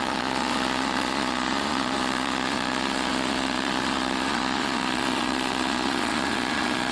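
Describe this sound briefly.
Kubota L2800 tractor's three-cylinder diesel engine running loud and steady at a constant speed, heard from the operator's seat.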